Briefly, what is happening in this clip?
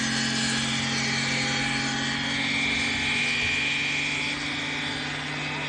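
Car engine held at high revs while the drive wheels spin in a burnout, the tyres squealing.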